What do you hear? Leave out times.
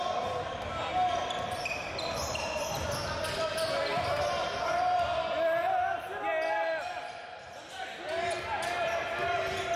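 Basketball being dribbled on a hardwood gym floor during play, with sneakers squeaking in short rising and falling squeals and voices echoing in the hall.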